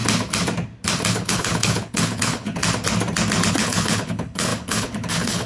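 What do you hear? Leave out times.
Keys of a Litton Royal 203 portable manual typewriter striking in quick, uneven bursts of typing with short pauses.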